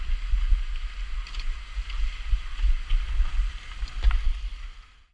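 Mountain bike ride noise on a rough rocky track: a heavy low rumble of wind and jolts buffeting the helmet-mounted microphone, a steady hiss, and a few sharp knocks and rattles as the bike goes over stones. The sound fades out and goes silent near the end.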